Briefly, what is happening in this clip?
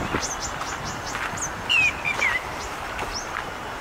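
Wild birds calling over a steady outdoor hiss.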